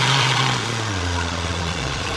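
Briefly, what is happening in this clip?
Freshly rebuilt Mercruiser 350 (5.7 L small-block V8) marine engine idling steadily on its first run after the rebuild, exhausting through the Alpha One stern drive.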